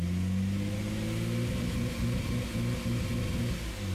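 Nissan Skyline GT-R's RB26DETT twin-turbo straight-six being revved: the engine note climbs for about a second and a half, then stutters and breaks up as it stalls around 2,000–2,500 rpm and won't rev higher. The ECU is holding it in safe mode, which the owner puts down to weak solder joints in the mass airflow sensors.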